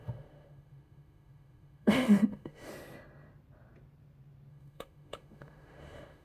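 A short voice-like sound about one and a half seconds in, followed by a soft breath, then two sharp clicks about four and a half seconds in, over a faint steady hum.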